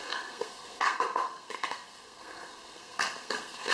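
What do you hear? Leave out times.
A Mermaid Oracle deck of cards being shuffled and handled: scattered sharp snaps and clicks of card stock in a few short clusters.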